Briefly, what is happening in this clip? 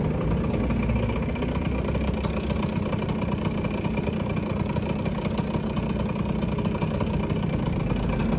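A vehicle engine running steadily amid road and traffic noise.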